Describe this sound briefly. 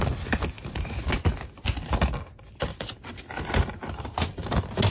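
Plastic Blu-ray keep case being handled: paper cover artwork rustling against the case and a run of irregular clicks and taps from the plastic.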